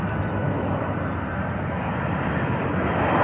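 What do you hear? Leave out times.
Cathay Pacific Airbus A340-300 on approach to land with gear down.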